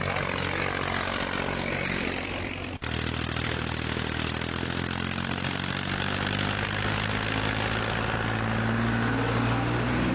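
Powertrac Euro 50 tractor's diesel engine running steadily under load as it pulls a heavily loaded trolley past. The sound cuts out for an instant about three seconds in. It grows a little louder and higher near the end as the rig comes right up and over.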